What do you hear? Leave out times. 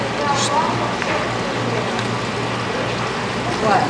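Plastic fish-shipping bags rustling as they are handled and cut open. Underneath is a steady hum and a hiss like running water.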